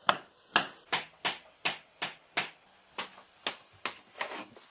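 Kitchen knife slicing button mushrooms on a wooden chopping board: a steady run of sharp taps, about two or three a second.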